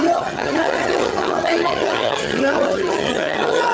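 Several people talking at once in overlapping chatter, with no one voice standing out.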